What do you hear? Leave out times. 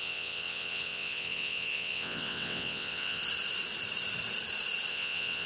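F-15E Strike Eagle's turbofan jet engines running at taxi power: a steady high-pitched whine over a low rumble.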